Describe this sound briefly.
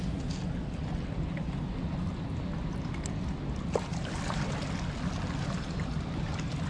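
Steady rush of fast, turbulent river water below a dam, a constant deep roar.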